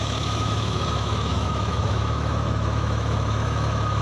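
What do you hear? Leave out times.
Swaraj 855 FE tractor's three-cylinder diesel engine running steadily under load while it pulls a Shaktiman rotavator through wet paddy mud.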